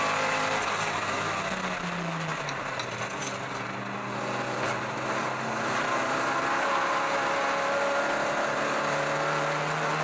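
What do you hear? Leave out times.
Race car's engine heard from inside the cabin at speed, revs climbing and dropping with gear changes and corners.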